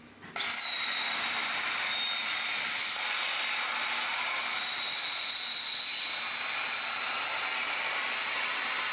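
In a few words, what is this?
plasma cutter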